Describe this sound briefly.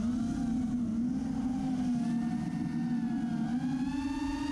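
The four Racerstar BR2205 2300kv brushless motors of a 5-inch FPV race quad whining, the pitch climbing and dropping again and again as the throttle is punched and eased, with a few deep dips. Wind rushes over the onboard GoPro's microphone underneath.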